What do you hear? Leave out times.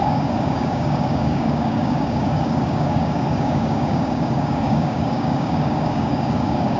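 Central air-conditioning system running steadily and cooling normally.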